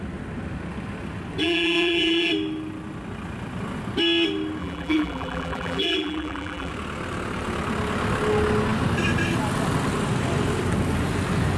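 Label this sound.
vehicle horn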